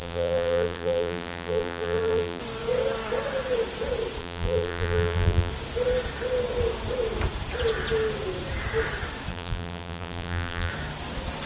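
A dove cooing softly: a long run of low coos repeating one after another. High, thin chirps from a small bird come in quick trills about midway and again near the end.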